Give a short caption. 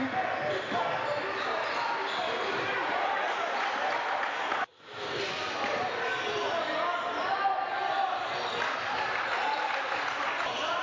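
Live game sound of a basketball game in a gym: the ball bouncing on the hardwood court under a steady wash of indistinct, echoing talk and shouts from players and spectators.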